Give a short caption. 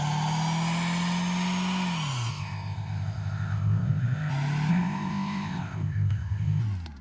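Saturn S-series sedan's four-cylinder engine held at high revs in a front-wheel burnout, the spinning front tire scrubbing on a wooden board.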